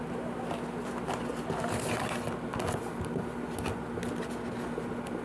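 Takeout food containers being handled and set down on a wooden table: scattered light knocks, clicks and packaging rustles, busiest about one and a half to three and a half seconds in, over a steady low hum.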